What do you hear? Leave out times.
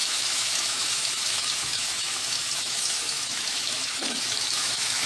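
Boiled mung beans sizzling in hot oil with sautéed onions in a metal pan, stirred and pressed with a spatula that clicks and scrapes against the pan.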